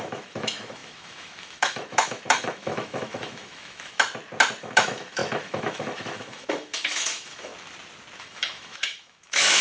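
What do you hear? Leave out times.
A rubber mallet knocking a steel combination wrench on a transfer-case bolt, a quick run of knocks and metal clinks, to break the stubborn bolt loose.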